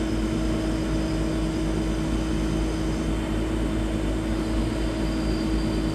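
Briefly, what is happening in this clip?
Okuma Genos 2000e CNC lathe running on brass bar stock: a steady machine whine of several tones.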